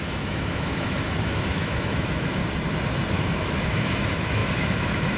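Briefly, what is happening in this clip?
Steady drone of heavy harvest machinery engines from a combine harvester and a tractor pulling a grain cart, with a constant hum and several held tones.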